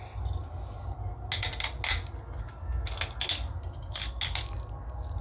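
Small hand pepper mill grinding black peppercorns: four short bursts of rapid clicking, each a few twists of the mill.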